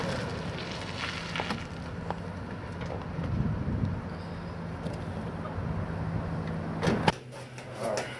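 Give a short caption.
Wind on the microphone over a steady low hum, with a few knocks.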